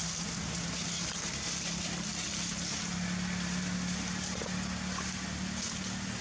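Steady low hum of a running engine, with a few faint ticks over it.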